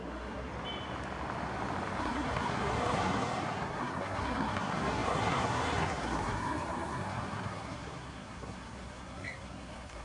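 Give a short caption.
A car driving across a paved lot.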